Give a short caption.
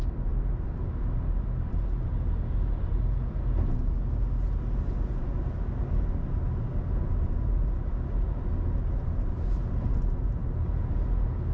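Car driving along a road: steady low rumble of engine and tyre noise.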